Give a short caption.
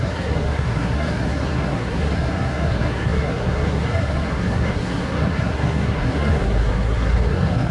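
Inside a LiAZ 5292.22 low-floor city bus on the move: the diesel engine and drivetrain run under a steady road and tyre rumble.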